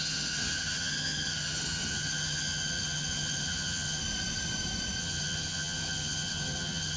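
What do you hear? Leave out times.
Tank95-HD 2-inch FPV quadcopter's brushless motors and propellers whining in flight.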